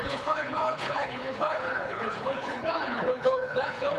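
Mostly speech: a group of children chattering together, with a man's voice among them.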